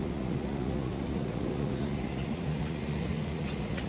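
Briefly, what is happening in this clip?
Steady engine and airflow noise of an Airbus A320 airliner taxiing after landing.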